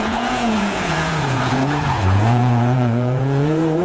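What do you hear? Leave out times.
Rally car engines at hard throttle, the pitch climbing and dropping back again and again as the cars shift through the gears on the approach and pass.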